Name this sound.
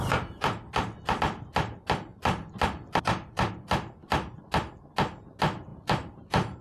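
drill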